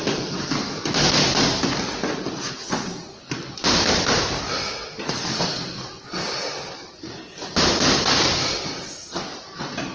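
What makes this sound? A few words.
punching bag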